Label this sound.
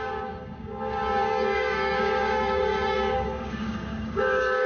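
freight train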